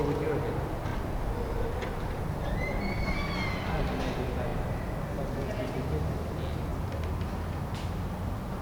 Ascolto il tuo cuore, città. I listen to your heart, city. Several chapters **SCROLL DOWN FOR ALL RECORDINGS** - Afternoon with bell and strange buzz in the time of COVID19 Soundscape
"Afternoon with bell and strange buzz in the time of COVID19" Soundscape
Chapter LIII of Ascolto il tuo cuore, città. I listen to your heart, city.
Wednesday April 22nd 2020. Fixed position on an internal terrace at San Salvario district Turin, forty three days after emergency disposition due to the epidemic of COVID19.
Start at 4:13 p.m. end at 5:09 p.m. duration of recording 55’44”.
Piemonte, Italia